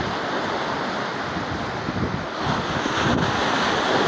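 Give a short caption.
Rough, stormy sea: waves breaking and washing against a stone seawall in a continuous surf, rising and falling as each wave comes in. Wind buffets the microphone throughout.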